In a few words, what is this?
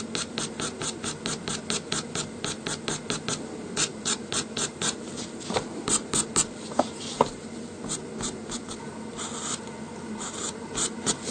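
pencil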